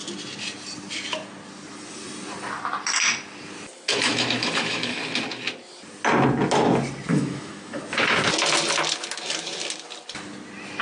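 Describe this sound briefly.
Hard parts and tooling handled at a stopped lathe.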